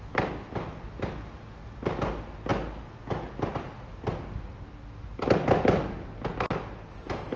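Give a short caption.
Aerial fireworks going off.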